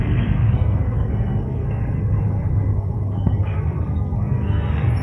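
Heavy diesel engines running steadily, a continuous low rumble. A faint high thin whistle comes in near the end.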